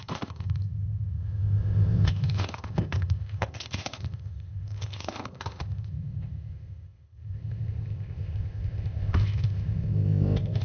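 A car tyre rolling over small plastic toy cars and plastic spring toys, crushing them in a run of sharp cracks and snaps over the low rumble of the car. After a short break about seven seconds in, it rolls onto donut-shaped tin boxes and crumples them with more cracking.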